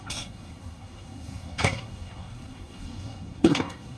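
A metal lid being put on a stainless steel wok: a clank a little under two seconds in, then a louder clank near the end as the conical aluminium lid is set down on the rim, over a steady low hum.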